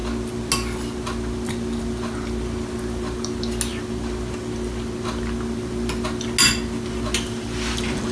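A metal spoon clinking against a bowl a handful of times as someone eats porridge, the loudest clink a little before six and a half seconds in, over a steady low hum.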